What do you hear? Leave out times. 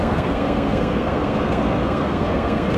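Boat engines running steadily in the harbour, an even low rumble with a hiss of wind and water and no distinct events.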